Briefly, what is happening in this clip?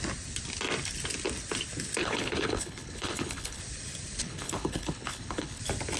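Metal root pick scratching and picking through a ficus root ball, loosening old bonsai soil: faint, irregular crackles, scrapes and small clicks.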